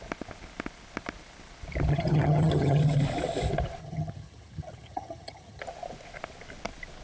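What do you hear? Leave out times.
A scuba diver's exhaled breath bubbling out of the regulator, heard underwater.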